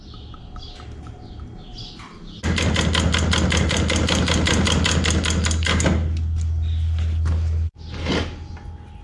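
Handlebar brake lever on a Honda Recon 250 ATV pumped quickly to bleed the hydraulic brakes. It makes a fast run of clicks, about six a second, for three or four seconds, over a low hum that cuts off suddenly.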